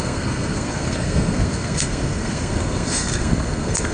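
Surf breaking along a rocky shore: a steady wash of waves, with a few sharp clicks about halfway through and near the end.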